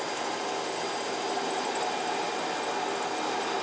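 Homemade drum thickness sander running steadily, a guitar neck's headstock pushed in under the drum to sand it down to thickness.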